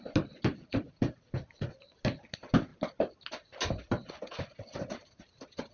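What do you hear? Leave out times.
Gloved hands handling and wiping a plastic engine oil filler cap and its rubber O-ring on paper towels: a string of small clicks, rubs and rustles.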